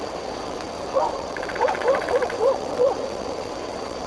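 A quick run of about six short hooting calls from a bird, each note rising and then falling in pitch, over a steady faint hiss.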